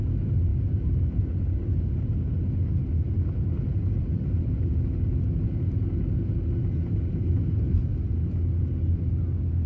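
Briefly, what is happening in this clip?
Jet airliner's engines at takeoff power heard from inside the cabin, a steady low rumble, as the plane rolls down the runway and lifts off.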